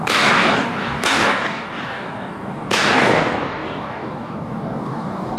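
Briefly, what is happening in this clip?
Shotgun blasts at passing doves.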